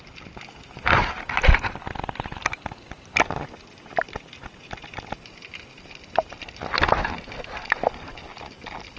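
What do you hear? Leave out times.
Irregular sharp clicks and knocks of scuba gear bumping the underwater camera housing, heard through the housing over a faint steady hiss.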